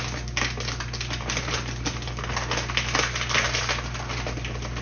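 Saucepan of water heating on a lit gas burner, crackling and ticking irregularly as it comes toward a simmer.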